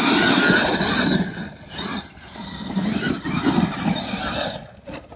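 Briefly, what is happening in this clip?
Traxxas E-Maxx electric RC monster truck's motors whining under throttle, rising and falling in pitch as it drives across sand and up a sandy slope.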